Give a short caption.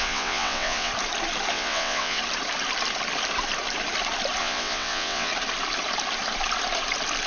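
Water trickling and splashing steadily from a small terracotta pot waterfall, spilling from pot to saucer in thin streams.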